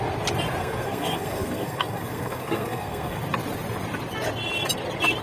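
Light clicks and taps of kitchen utensils against pans while parathas are cooked on a gas stove, over a steady background hum, with a brief high squeaky chirp near the end.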